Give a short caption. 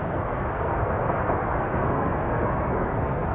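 Lava fountain jetting from an erupting crater.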